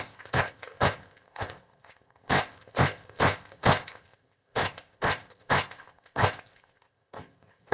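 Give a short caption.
Star murrine glass cane being chopped into thin slices by a flywheel-driven cutting machine.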